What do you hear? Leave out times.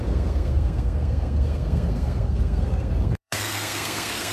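Heavy rain and rushing floodwater in a string of short clips that cut off abruptly: first a deep rumble.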